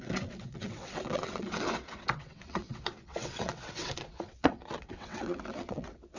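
A stiff cardboard product box being handled and worked open: card rustling and scraping, flaps pulled, and the box knocking and sliding on a table. One sharp click or snap comes about two-thirds of the way through.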